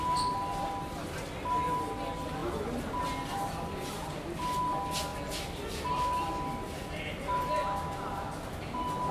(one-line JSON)
{"title": "Rajiv Chowk, Connaught Place, New Delhi, India - (-34) Rajiv Chowk Metro Station", "date": "2016-02-06 14:17:00", "description": "Rajiv Chowk Metro Station; platform atmosphere\nsound posted by Katarzyna Trzeciak", "latitude": "28.63", "longitude": "77.22", "altitude": "215", "timezone": "Asia/Kolkata"}